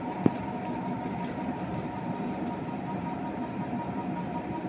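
Steady background hum and hiss, with one sharp click about half a second in.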